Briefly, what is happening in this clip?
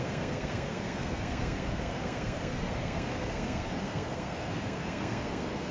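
Swollen floodwater rushing through foaming whitewater rapids, a loud, steady, unbroken rush.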